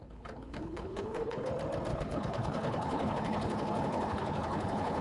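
Electric sewing machine starting up and stitching: its motor whine rises in pitch over the first two seconds or so, then runs steady at speed with rapid, even needle strokes. It is top-stitching close to the edge of a pleated cotton face mask, closing the turning opening.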